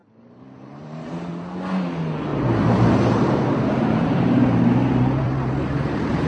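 A large vehicle engine running. Its pitch climbs for about two seconds, drops, then holds a steady drone as a wash of noise grows louder.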